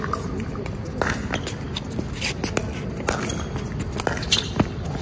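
Pickleball rally: paddles striking a hard plastic pickleball with sharp pops, several in quick succession, one every half second to a second.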